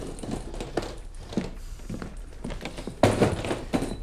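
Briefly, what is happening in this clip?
Footsteps and rustling of a man walking in and stepping over sleeping bags on the floor.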